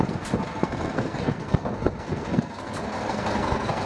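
Fishing boat's engine running steadily under the net haul, with a few sharp clicks and knocks from gear on deck.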